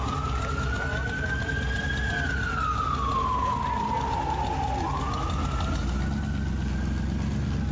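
A wailing siren slowly rising and falling, roughly one cycle every five seconds, over the low rumble of a classic Chevrolet Impala's engine running.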